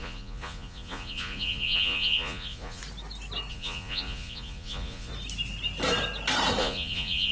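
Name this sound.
jay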